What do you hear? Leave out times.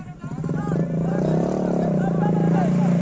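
A motorcycle engine runs steadily and loudly.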